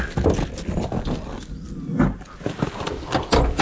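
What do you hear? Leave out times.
Irregular clunks and knocks of gear being handled at a vehicle's door and bed.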